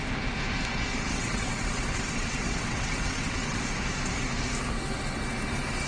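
Okuma LU-15M CNC lathe taking a facing cut across the saw-cut end of a steel part: steady machining noise from the spindle and tool with a thin, constant high whine.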